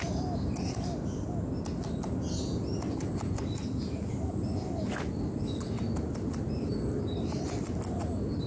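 Small birds chirping briefly over irregular footsteps along a path, with a steady low rumble on the microphone.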